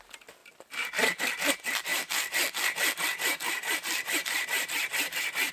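Hand saw cutting through a piece of wood. It starts quietly, then from about half a second in it settles into loud, quick, even back-and-forth strokes.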